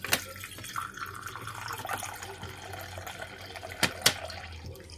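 A thin stream of soy sauce pouring from a bottle into a stainless steel measuring cup: a steady trickling splash that starts about a second in. Sharp clicks come near the start and twice close together near the end.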